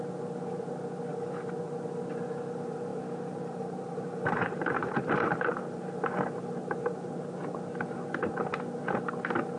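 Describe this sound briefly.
A steady low hum with several fixed tones throughout, from a running motor or fan.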